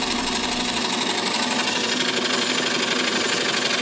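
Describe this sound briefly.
Small motorised scroll saw on a home-built CNC rig running, its blade reciprocating in a rapid, steady chatter with a hum.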